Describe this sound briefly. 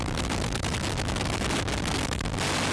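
Sikorsky CH-53E Super Stallion helicopters running on the ground: a loud, steady rush of turbine engines and rotors.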